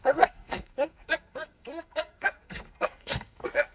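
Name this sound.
goat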